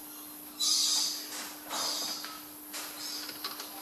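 Metal lathe's slides being locked up before a parting cut: a short metallic scrape about a second in, then a couple of fainter clicks, over a steady hum.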